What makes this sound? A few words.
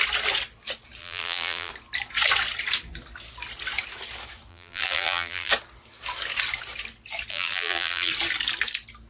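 gold pan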